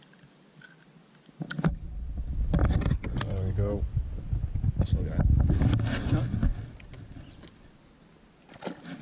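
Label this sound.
boat motor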